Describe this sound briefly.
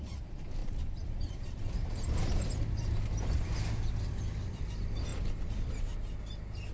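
Mercedes Actros 2643's V8 diesel running steadily at low revs while the truck drives along, heard as a steady drone from inside the cab.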